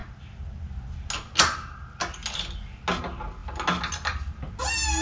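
Hydraulic shop press being pumped by its hand lever to press a seal into a steering bell crank: a run of irregular metal clicks and clanks from the jack's pump handle and ram, then a short high squeal near the end as the part moves under pressure.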